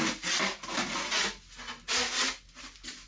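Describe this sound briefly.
Sections of a sheet-metal nesting stovepipe being handled and slid into one another, metal scraping and clanking in a dense run of short strokes. There are three busy stretches.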